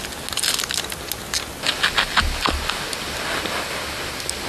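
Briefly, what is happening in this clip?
Knife carving a small piece of wood for a spoon: irregular short scraping strokes and sharp clicks that come in clusters, with brief pauses between them.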